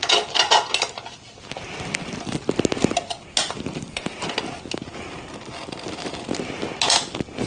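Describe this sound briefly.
Metal parts of a motorcycle headlamp assembly clinking, tapping and rattling as the headlight is handled and worked into its housing, in bursts of clicks with short pauses between.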